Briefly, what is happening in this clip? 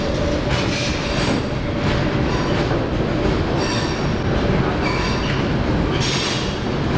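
A train running past on station tracks, its wheels clacking over rail joints and points, with repeated high-pitched wheel squeal.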